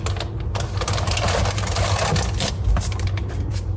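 A clear plastic zip-top bag crinkling as it is handled: a quick run of small crackles, busiest around the middle.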